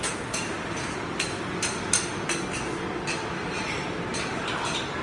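Steady din of a busy open restaurant kitchen, with many sharp metallic clinks and clanks of cooking utensils and dishes scattered through it.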